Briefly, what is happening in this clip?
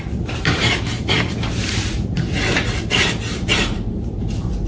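A rub-on transfer being rubbed down onto an MDF picture frame.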